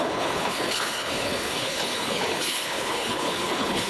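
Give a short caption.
Light rail train of Kinkisharyo Type-7 and AnsaldoBreda Type-8 cars pulling into a station platform: steel wheels squealing on the rails over a steady rumble, with several sharp clicks and clanks as the cars pass and slow.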